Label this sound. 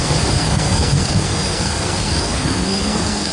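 crickets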